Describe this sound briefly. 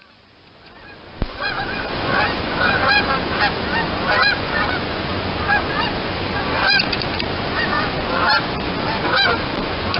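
A flock of geese honking in flight, many short calls overlapping.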